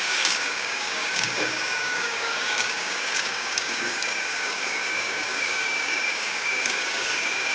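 Battery-powered Hot Wheels track booster motor running, a steady whir with a constant high whine, and a few sharp clicks scattered through it.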